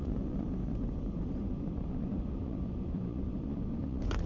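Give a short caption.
Steady engine and airflow noise inside a jet airliner's cabin during the final approach and landing.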